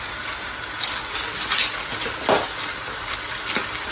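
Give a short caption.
Pot of okra soup simmering on a gas stove: a steady, low bubbling hiss, with a few small clicks and taps.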